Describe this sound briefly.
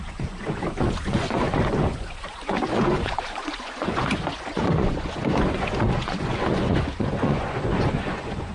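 Loaded canoe going through a shallow gravel riffle: water rippling along the hull, with irregular low rubbing and knocking as the hull drags over the stony bottom.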